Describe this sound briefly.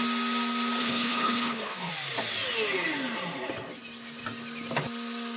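Table saw running as it rips an oak board.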